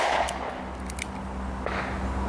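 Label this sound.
revolver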